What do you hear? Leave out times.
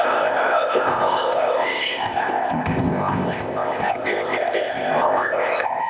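Basketball being dribbled on a hardwood gym floor, with short sneaker squeaks and the overlapping voices of spectators and players.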